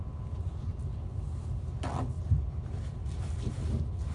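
Paper towel handling and wiping on a cable laid over plastic garbage-bag sheeting: a short rustle about two seconds in, a soft knock just after, then faint rubbing over a steady low rumble.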